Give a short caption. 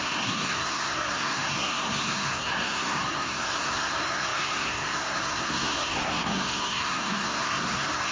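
Handheld Parkside heat gun blowing hot air steadily over a thick acrylic sheet to soften it for bending: an even rushing blow with a low hum underneath.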